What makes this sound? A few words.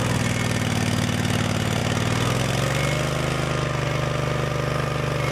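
trencher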